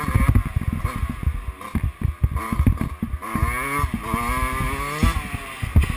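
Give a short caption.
Dirt bike engine heard from on board, revving up and dropping back again and again as the rider accelerates, shifts and rolls off the throttle.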